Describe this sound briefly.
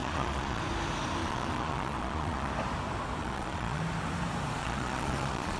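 Steady road traffic on a wet road: cars, vans and motorcycles driving by, a continuous rumble and tyre noise that swells a little as heavier vehicles pass.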